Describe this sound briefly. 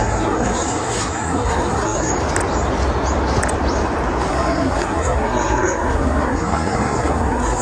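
Footsteps crunching along a forest trail at walking pace, with a few short, high bird chirps over a steady low background rumble.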